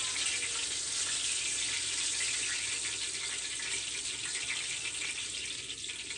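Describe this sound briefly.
Crab egg roll shallow-frying in hot oil in a cast-iron skillet.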